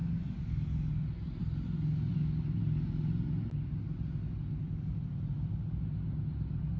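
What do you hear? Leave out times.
A steady low rumble with little above it.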